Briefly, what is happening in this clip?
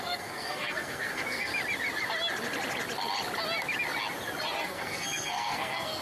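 A flock of flamingos calling: many short, goose-like honks and chattering calls overlapping all through.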